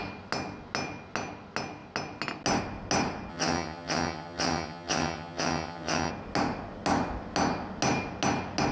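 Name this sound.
hammer on anvil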